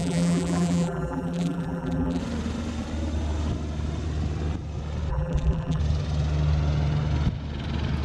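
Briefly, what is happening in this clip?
Eurocopter Tiger HAD attack helicopter in flight: the steady beat of its rotors under the high whine of its turbines.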